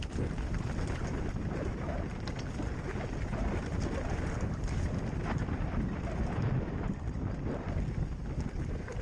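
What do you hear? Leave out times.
Mountain bike rolling fast down a rocky, gravel-strewn track: tyres crunching over loose stones and the bike rattling with many small knocks, over a steady rush of wind on the camera.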